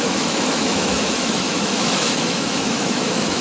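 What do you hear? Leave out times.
Steady rushing noise of a motorboat under way at sea, its motor running under the rush of water and wind.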